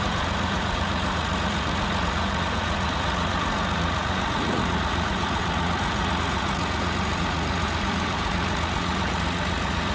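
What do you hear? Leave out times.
Tractor diesel engines, a Massey Ferguson 260 nearest, idling steadily.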